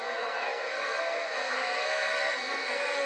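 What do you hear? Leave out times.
Honda Civic rally car's engine revving hard through corners, its pitch rising and falling with throttle and gear changes.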